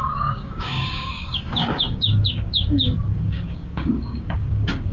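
Ducklings two days old peeping: a quick run of about seven short, high, falling peeps, then a few single peeps. A short hiss-like noise comes just before the run.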